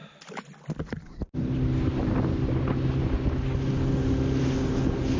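A motorboat engine running steadily, with wind on the microphone and rushing water. It comes in suddenly about a second in, after a few short clicks and knocks.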